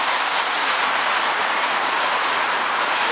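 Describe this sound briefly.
Steady city street traffic noise at night, a continuous rush of engines and tyres.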